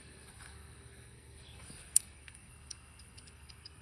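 Thin ice on a frozen puddle ticking and cracking faintly, with one sharp crack a little past one and a half seconds in and a run of small high ticks about a second later, over a low steady rumble.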